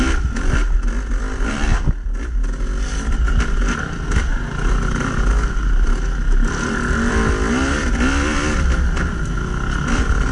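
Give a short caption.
Yamaha YZ250's two-stroke single-cylinder engine revving up and down continually as the dirt bike is ridden over rough trail. Wind rumble on the bike-mounted microphone and clatter from the bumps run underneath.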